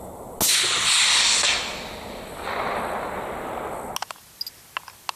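A single rifle shot from a Benelli Lupo bolt-action rifle in 6.5 Creedmoor about half a second in, its report rolling away in a long echo over several seconds, with a second sharp crack about a second after the shot. Near the end, a few light clicks of cartridges and the magazine being handled.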